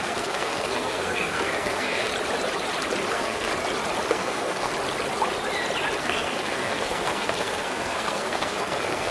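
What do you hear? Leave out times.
A forest stream rushing steadily over stones.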